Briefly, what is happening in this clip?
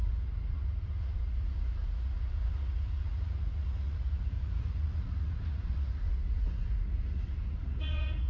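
Steady low engine and road rumble of a moving bus, heard from on board.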